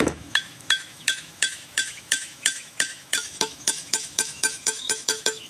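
Machete blade striking the top of a thin wooden stake again and again, driving it into the ground: about nineteen sharp, metallic-ringing knocks, roughly three a second, quickening toward the end.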